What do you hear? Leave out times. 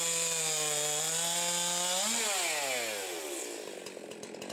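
Husqvarna 372 XP two-stroke chainsaw cutting through a log at full throttle, its pitch dipping and recovering under load.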